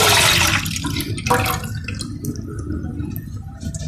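Milk being poured into a metal saucepan, a splashing pour that tails off about a second in, then faint drips.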